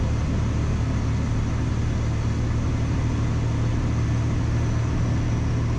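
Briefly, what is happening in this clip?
Kenworth W900 dump truck's diesel engine and road noise heard from inside the cab while cruising at steady highway speed: a steady low drone with a faint high whine above it.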